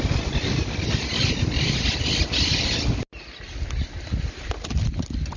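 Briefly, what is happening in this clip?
Wind buffeting the microphone, a heavy low rumble.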